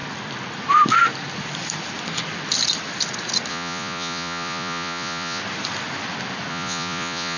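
Light metallic jingling in short clusters about two and a half seconds in and again near the end, as of a dog's collar tags and leash clip while the dog trots on its leash. About half a second in, two short high chirps, one a little higher than the other.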